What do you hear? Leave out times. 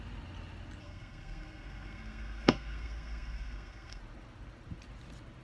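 Plastic LEGO minifigure pieces handled on a vinyl floor mat.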